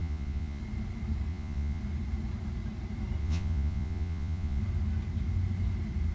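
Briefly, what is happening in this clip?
Steady low outdoor rumble, with a faint thin steady high tone above it and a couple of faint ticks.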